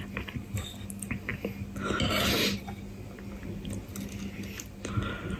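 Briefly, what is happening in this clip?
Metal fork clicking and scraping against a wooden chopping board as food is picked up, with faint chewing.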